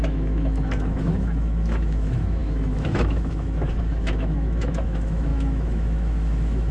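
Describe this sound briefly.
New Holland Kobelco E50.2 mini excavator heard from the cab: diesel engine running steadily, with a wavering whine and scattered knocks and rattles as the arm and bucket move.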